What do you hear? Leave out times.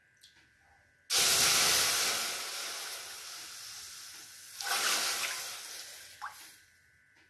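Water poured from a glass bowl into an empty aluminium kadai, in three pours.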